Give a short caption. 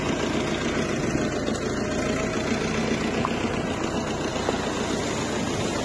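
Old four-wheel farm tractor's diesel engine running steadily with an even, rapid beat as it tows a boat trailer up the beach.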